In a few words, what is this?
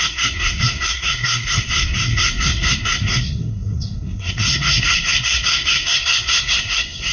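bird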